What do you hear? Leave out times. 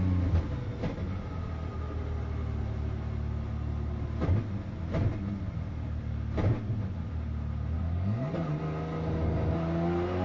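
Race car engine heard from inside the cockpit, accelerating hard through the gears: the pitch climbs and drops back at each upshift.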